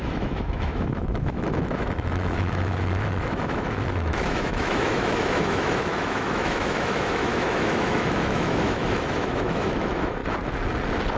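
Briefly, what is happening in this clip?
Heavy wind buffeting a phone microphone on a moving motorcycle, a steady loud rush.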